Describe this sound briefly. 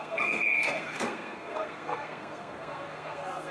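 Shouts and calls from players out on a football field.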